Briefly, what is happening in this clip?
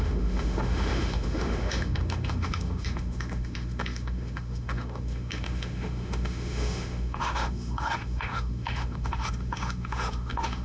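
A domestic cat eating dry kibble: steady chewing with many small crisp crunches.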